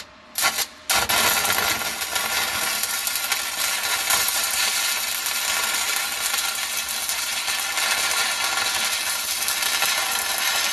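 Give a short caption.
Stick (MMA) arc welding with a Hanshin HST-200MIG inverter welder set to about 93 amps. A few short clicks come first.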